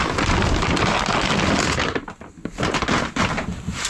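Plastic crinkling and rustling with a few knocks as a plastic storage tote is opened and its bagged contents are handled. It is loud and dense for about two seconds, then quieter scattered rustles and knocks.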